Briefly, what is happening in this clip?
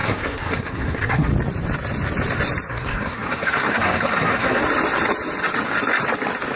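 Iceboat runners scraping and hissing over pond ice while under way, with many sharp rattling clicks and ticks and wind buffeting the microphone.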